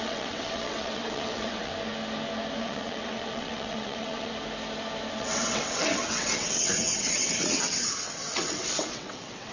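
2012 SMW traction elevator car running with a steady hum of several held tones. About five and a half seconds in, a loud hiss with clicks and knocks lasts about three seconds as the car arrives and its doors open.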